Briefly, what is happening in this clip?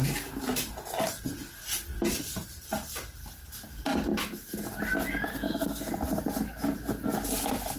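A screwdriver unscrewing the screws in the plastic base of a Hanabishi stainless-steel electric kettle: scattered clicks, scrapes and knocks of the tip and handle against the base.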